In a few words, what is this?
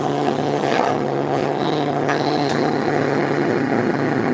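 TIG welder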